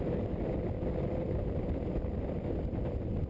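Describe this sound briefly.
1984 BMW R100RS's air-cooled boxer twin running steadily at freeway cruising speed, heard under heavy wind and road rush on the helmet-less GoPro microphone, with a steady droning tone throughout.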